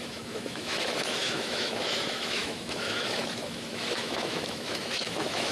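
Soft rustling of uniform fabric with several light clicks and knocks as an Army ACU jacket is put on, over a faint steady hum.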